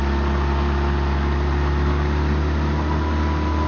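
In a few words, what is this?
outboard motor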